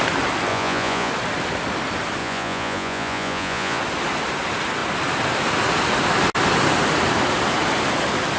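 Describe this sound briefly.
Sea surf washing onto the shore in a steady rush of noise that swells and eases slowly.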